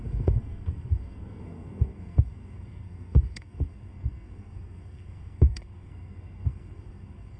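Computer keyboard keys tapped in a quick run for about two seconds while a phone number is typed, then a few separate knocks and mouse clicks, over a steady low hum.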